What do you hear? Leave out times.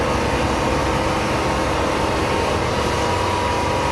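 Steady workshop machine hum with a constant high whine.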